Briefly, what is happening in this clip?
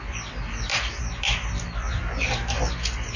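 Scattered light taps and knocks from a young macaque moving its grip on a bamboo wall and plastic toy wheels.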